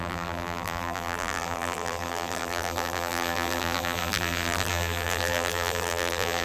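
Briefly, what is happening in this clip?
HO scale model freight train running along the track, with the steady hum and rumble of its Athearn Blue Box GP9 locomotive.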